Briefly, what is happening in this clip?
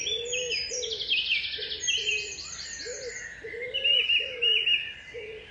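Several songbirds singing and chirping at once, a busy chorus of quick high trills and whistles.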